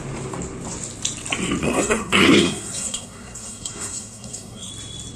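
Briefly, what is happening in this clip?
Close-up eating sounds: wet chewing and mouth clicks of a person eating rice by hand, with fingers squelching food in a steel plate. Small clicks run throughout.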